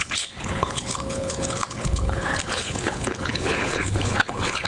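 Close-miked eating of seafood boil: wet smacking and sucking of sauce off fingers and food, with chewing. It comes as many short, sharp wet clicks.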